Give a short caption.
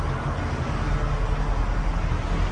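Cat R2900G underground loader's diesel engine running steadily with a deep drone as the machine travels through a rock mine tunnel.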